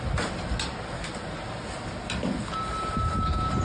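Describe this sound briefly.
Mitsubishi passenger lift: a few clicks.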